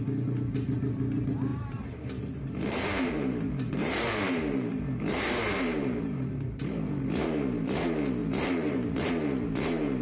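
Modified underbone ('bebek') grasstrack motorcycle engine with an aftermarket racing exhaust, idling steadily, then revved in repeated throttle blips about once a second from about two and a half seconds in, each one rising and falling in pitch, as the bike is being tuned.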